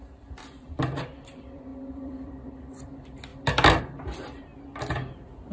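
Handling noise from hands working a crocheted acrylic-yarn piece on a wooden table: scattered soft rustles and light knocks, the loudest a bump about three and a half seconds in.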